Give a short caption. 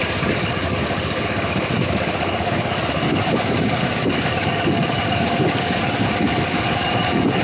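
Motorcycle engine running steadily as the bike is ridden slowly along a rough dirt track, heard from the rider's seat.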